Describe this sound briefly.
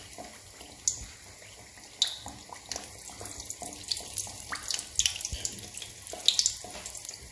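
Panzerotti deep-frying in hot peanut oil in an aluminium pan.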